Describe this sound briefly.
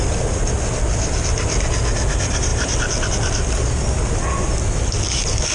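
Fillet knife scraping between bluefish skin and flesh against a cutting board during skinning.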